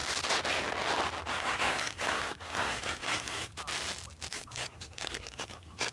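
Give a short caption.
A narrating voice played through a phone's small speaker, heard choppy and crackly with many small clicks.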